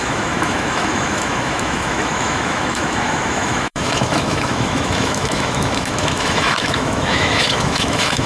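Light knocks and taps as pieces of cut banana stem are dropped into a black cooking pot, scattered through the second half with one sharper knock near the end, over a steady outdoor background hiss.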